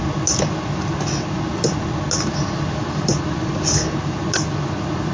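Plastic rice paddle stirring and scooping half-cooked glutinous rice in a rice cooker's inner pot: irregular light clicks and taps as the paddle knocks the pot, with short soft scrapes through the sticky rice.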